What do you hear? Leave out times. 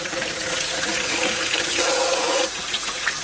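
Kitchen sink faucet running steadily while hands are washed under the stream.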